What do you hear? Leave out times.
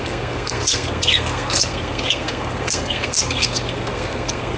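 Pet budgerigars giving short, high chirps and tweets at irregular intervals.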